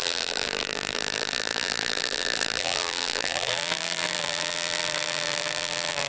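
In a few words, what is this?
chainsaw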